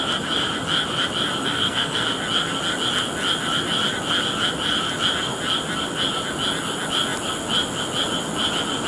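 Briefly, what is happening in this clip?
A steady chorus of frogs calling: many overlapping, rapidly repeated calls that run on without a break.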